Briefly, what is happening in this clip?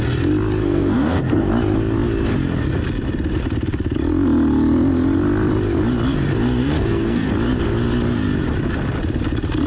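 GasGas EX 250F four-stroke single-cylinder dirt bike engine heard close up from the handlebar, its pitch rising and falling continuously as the throttle is opened and closed along a trail.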